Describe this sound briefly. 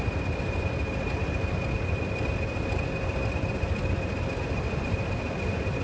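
Diesel locomotives of a multiple-headed train idling, led by Class 20 D8059, whose English Electric engine gives a steady low rumble under a high turbocharger whistle.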